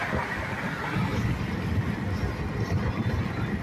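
Road and wind noise of a moving car heard from inside the cabin: a steady, uneven low rumble.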